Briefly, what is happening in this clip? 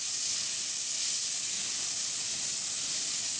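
Steam locomotive hissing loudly with escaping steam.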